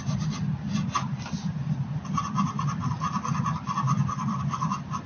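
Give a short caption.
Felt-tip ink pen scratching on paper in short, irregular strokes.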